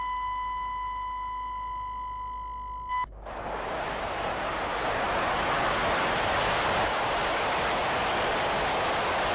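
A steady high-pitched test-pattern tone sounds for about three seconds, then cuts off and gives way to loud, hissing TV static. Just before the end, the static stops abruptly and the steady tone comes back.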